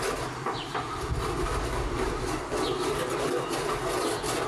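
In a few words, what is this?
spatula scraping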